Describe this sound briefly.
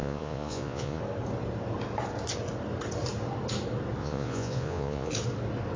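Plastic wrap crinkling and clear adhesive tape being pulled from a dispenser and pressed onto the back of a canvas: a run of sharp, irregular clicks and crackles.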